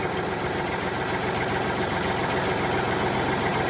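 An engine idling steadily with a fast, even chugging.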